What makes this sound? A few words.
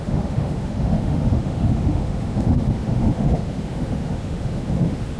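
thunder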